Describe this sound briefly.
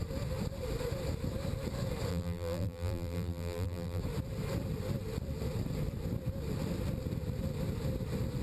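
Quadcopter's electric motors and propellers droning steadily, picked up by the onboard camera's microphone along with heavy low wind rumble.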